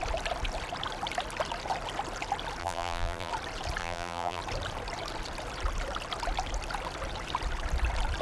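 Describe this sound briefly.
Running water, a steady trickling, pouring flow. A few brief low rumbles sound under it.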